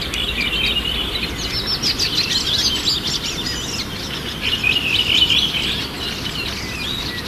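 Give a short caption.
Songbirds singing in a spring chorus.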